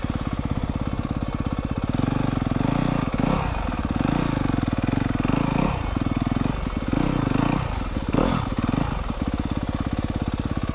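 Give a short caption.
Single-cylinder four-stroke engine of a 2024 Yamaha YZ250FX dirt bike running under load as it is ridden over soft, uneven ground, the note dipping briefly several times as the throttle is chopped and reopened.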